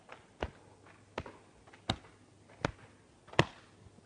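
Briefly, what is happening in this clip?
Open hands slapping the body over clothing in a series of sharp pats, about eleven at an uneven pace, several people's slaps mixed: qigong self-patting down the shoulders and along the ribs.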